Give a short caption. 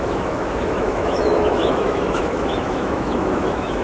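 Steady low outdoor rumble, like wind in a field recording.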